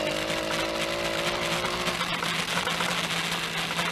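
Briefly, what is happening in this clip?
Motorized bicycle's small engine running while riding.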